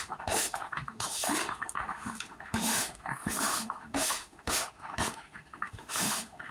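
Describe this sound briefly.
Sliced ham being scraped off a pan into a pot of boiling soup with a metal utensil: irregular clinks and scrapes of metal on cookware, with splashing of the broth.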